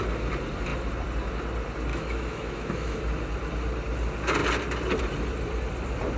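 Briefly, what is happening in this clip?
Caterpillar hydraulic excavators working together, their diesel engines running steadily with a low rumble, broken by occasional knocks and cracks of buckets digging and dumping mud and soil.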